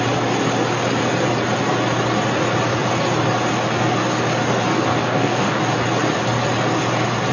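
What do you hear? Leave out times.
Oil press machine running with a steady mechanical hum and noise that does not change.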